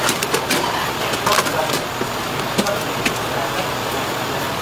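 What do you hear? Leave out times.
Food being handled and mixed in a bowl: irregular clicks, knocks and rustling as bean sprouts are tossed.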